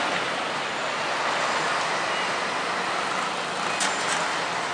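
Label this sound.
motor vehicle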